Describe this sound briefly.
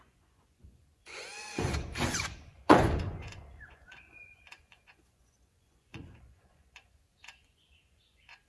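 Hand and tool work on a corrugated-iron roof.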